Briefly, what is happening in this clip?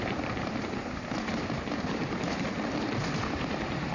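Fireworks finale: a dense, continuous barrage of shells bursting, many bangs and crackles overlapping without a break, with a few sharper cracks standing out.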